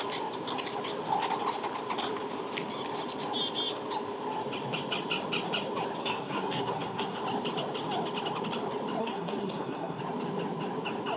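Small birds or critters feeding close to the microphone: quick, irregular clicks and taps of pecking and nibbling, with a denser run about four to eight seconds in.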